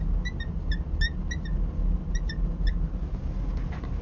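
A marker squeaking on a glass lightboard as a word is written: about a dozen short, faint, high squeaks in quick groups over the first three seconds.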